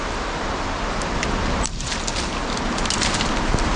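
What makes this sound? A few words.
hatchet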